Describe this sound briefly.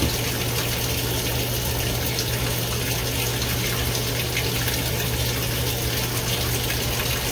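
Water running into the drum of a GE GTW720BSN0WS high-efficiency top-load washer as it fills, a steady rush of water over a low steady hum.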